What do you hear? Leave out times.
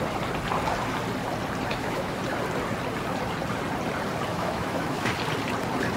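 Shallow brook babbling over gravel and cobbles: a steady rush of running water.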